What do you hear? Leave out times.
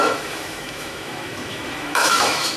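Metal spoon stirring and scraping in a stainless steel bowl, mixing Leberkäse strips with mayonnaise: scattered clinks and scrapes.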